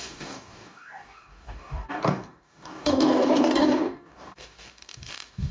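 Kitchen handling noise as food and skewers are moved about on a counter: light knocks and clicks, with a louder, noisy sound about a second long near the middle.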